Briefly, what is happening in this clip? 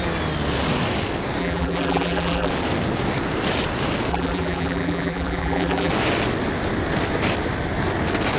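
Radio-controlled model airplane's motor heard on board, a steady whine of several tones over rushing wind on the microphone.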